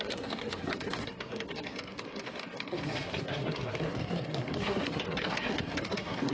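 Electric anchor windlass hauling in the anchor: the motor runs steadily while the chain rattles continuously over the gypsy in a dense stream of clicks.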